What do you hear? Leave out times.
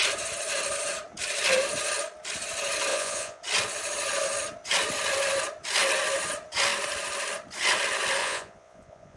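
A long gouge cutting into a large wood blank spinning on a lathe, with a steady hum underneath.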